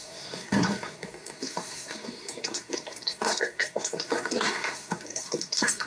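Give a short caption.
Vinegar being poured into a cooking pot.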